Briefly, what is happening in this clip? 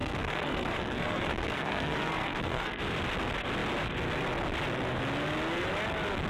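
Snowmobile engine running under way, loud and continuous.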